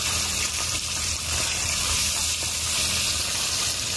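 Small fish deep-frying in hot oil in a kadhai, a steady loud sizzle.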